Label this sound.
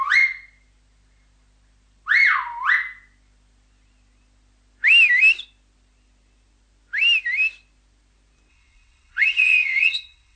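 whistle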